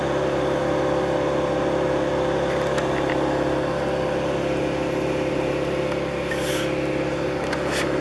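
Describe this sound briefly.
Ski chairlift running, driven by what is said to be a lawnmower engine: a steady drone that holds one pitch throughout.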